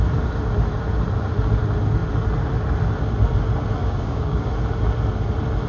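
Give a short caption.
Steady low machine hum with a faint steady tone in it, unchanging throughout.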